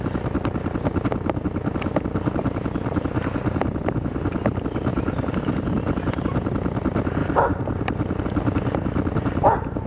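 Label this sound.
machine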